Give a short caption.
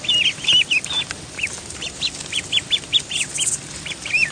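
Ducklings peeping.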